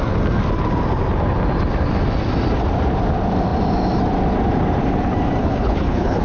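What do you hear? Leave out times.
Sodi SR5 rental go-kart engine running hard at racing speed, its pitch wavering a little up and down through the corners. It sits over a constant rumble of wind and road noise.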